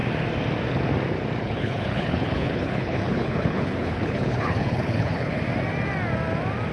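Motorbike and scooter engines running in street traffic, a steady rumble mixed with wind on the microphone. A brief wavering higher tone comes in near the end.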